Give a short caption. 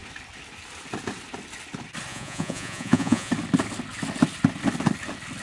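Hands stirring dry crumb coating in steel trays and pressing it onto raw chicken legs.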